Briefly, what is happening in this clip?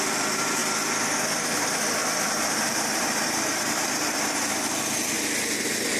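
Toro Power Shift 1028 snowblower engine starting.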